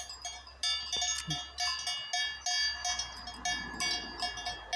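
Bells on grazing sheep clanking irregularly, about three ringing strikes a second, as the flock moves and feeds.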